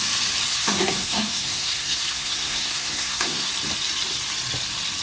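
Button mushrooms and vine tomatoes sizzling steadily in butter and oil in a non-stick frying pan on a gas hob, stirred with a utensil.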